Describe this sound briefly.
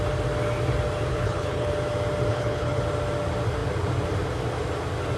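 Inside the cabin of an Opel Rocks-e electric microcar on the move.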